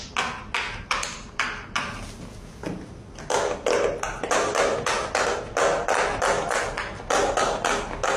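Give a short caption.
Silicone pop-it fidget toys having their bubbles pressed by fingers in quick succession.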